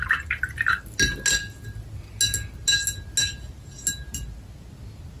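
Paintbrush clinking against a glass jar of paint water: a run of light, faint clinks and taps, some ringing briefly, that stops about four seconds in.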